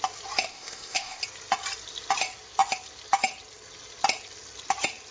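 Metal spoon stirring chopped onions, tomatoes and green chillies frying in oil in a large metal pot. It clinks against the pot about twice a second over a steady sizzle.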